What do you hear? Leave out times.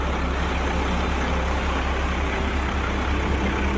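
Cummins C8.3 inline-six diesel engine running steadily, at an even pitch and level throughout.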